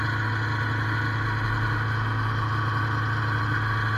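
Snowmobile engine idling steadily at an even pitch.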